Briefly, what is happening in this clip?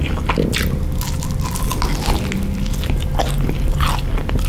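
Close-miked chewing and biting of sauced chicken wings: wet mouth sounds broken by irregular sharp crunches and clicks, a handful much louder than the rest.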